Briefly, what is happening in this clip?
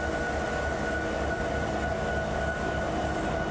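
EMD SD70ACE diesel-electric locomotive running close by at slow speed: a steady engine rumble with several constant whining tones over it.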